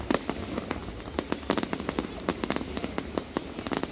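Aerial fireworks bursting in a rapid, irregular run of sharp bangs and cracks, several a second.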